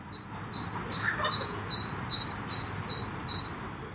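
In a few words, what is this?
songbird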